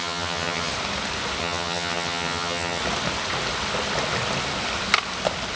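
Steady rushing of a shallow running stream. Near the end, two sharp clacks of a skateboard striking the top of a concrete wall as it is popped and flipped.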